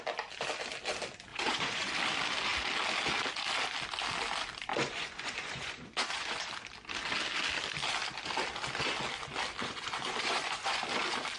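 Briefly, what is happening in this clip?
Clear plastic zip-lock bags crinkling and rustling as handfuls of metal rhinestone shoe charms are taken out and put into plastic storage drawers, with many small clicks and clinks.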